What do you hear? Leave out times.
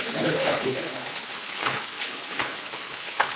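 Pork slices and shrimp sizzling on a gas grill, with a few sharp clicks of a utensil against the grate. Indistinct voices come and go underneath.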